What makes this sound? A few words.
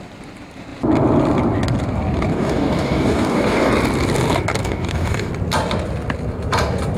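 inline skates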